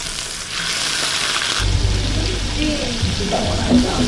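Food sizzling in a hot pan, a steady hiss that is louder for the first two seconds, then drops back abruptly while a low hum comes in.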